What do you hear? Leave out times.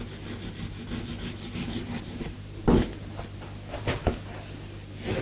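Chalk writing on a blackboard: a few short, sharp chalk taps and strokes spread through otherwise near silence.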